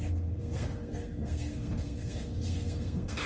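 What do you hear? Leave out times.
Pencil writing on paper: faint, irregular scratching strokes as a word is written by hand.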